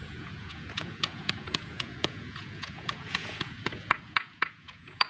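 Stone pestle knocking down into a mortar in quick, irregular strokes, roughly three a second, pounding ingredients coarsely. Wind rumbles on the microphone, easing off partway through.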